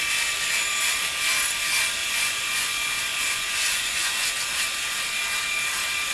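Philips Norelco 8240 Speed XL rotary electric shaver running steadily as it shaves stubble on the cheek: an even buzz with a thin whine in it.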